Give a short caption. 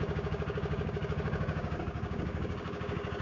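Small wooden river boat's engine running steadily with a fast, even chugging pulse.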